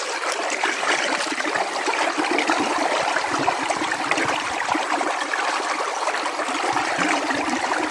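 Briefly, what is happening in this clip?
Shallow stream running steadily over rocks, trickling and splashing.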